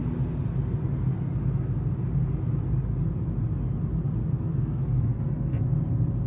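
Steady low rumble of a moving car, road and engine noise heard inside the cabin.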